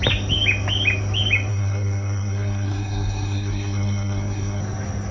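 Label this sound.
chirping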